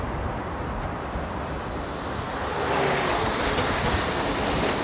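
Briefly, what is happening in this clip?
Road traffic on a multi-lane highway: a steady rush of tyres and engines.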